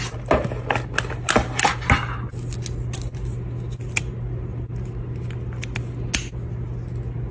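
Handling clicks and taps as makeup brushes are taken out of their case: a quick irregular run of clicks in the first couple of seconds, then a few single taps spaced out later.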